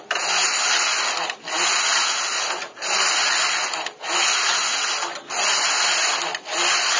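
Carriage of a domestic punch-card knitting machine pushed back and forth along the needle bed, knitting jacquard rows. Each pass makes a noisy sliding rush, about six passes roughly 1.3 seconds apart with a brief pause at each turn.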